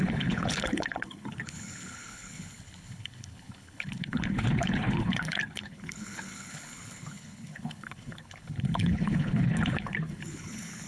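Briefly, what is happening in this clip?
Scuba breathing heard underwater.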